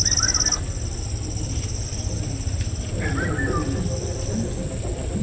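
Insects chirping: a steady high-pitched drone, with a rapid pulsing trill in the first second. Two faint short chirps come in, about half a second in and again past the middle.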